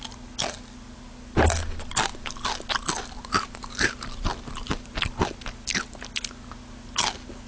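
Close-miked chewing of thick, crunchy potato chips: a loud bite-crunch about a second in, then a steady run of sharp crunches as they are chewed.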